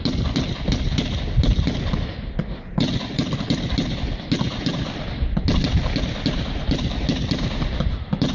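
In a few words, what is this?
fireworks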